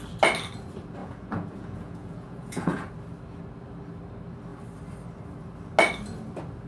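Sharp knocks of a youth baseball bat hitting balls off a batting tee, the loudest about half a second in and about six seconds in, with a softer knock near three seconds.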